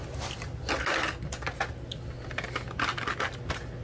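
Plastic blister-packed diecast cars being pulled from a cardboard case and set down on a stone counter: irregular crackling and clicking of the plastic packaging, with a sharp loud crackle about half a second in and a quick run of clicks past the halfway point, over a steady low hum.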